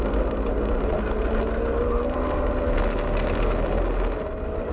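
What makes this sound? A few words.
car engine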